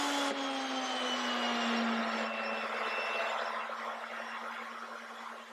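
Table-mounted router running at full speed with a quarter-inch bit, cutting a notch halfway through a half-inch-thick plastic saw adapter plate fed along the fence. A steady motor whine drops a little in pitch as the bit bites, under the rasp of the cut, which eases toward the end.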